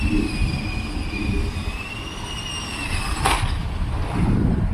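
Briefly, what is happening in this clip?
Brushed RC380 electric motor of a 1:18 scale 4WD RC buggy whining, its pitch rising and falling as the throttle is worked.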